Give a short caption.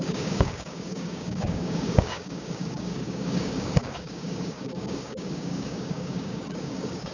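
Laser cutter working a black ABS sheet: a steady hiss of air blowing from the cutting head's air-assist nozzle, broken by a few sharp ticks.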